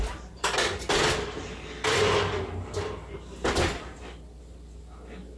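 An oven door being opened and shut as a metal waffle stick pan goes in to bake. There are a few clunks about a second in, a louder scraping clatter just after two seconds and another clunk near four seconds.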